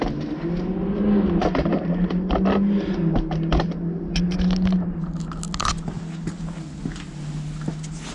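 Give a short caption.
Handling noise as a camera is moved and set in place on a wooden table: scattered knocks, clicks and scrapes.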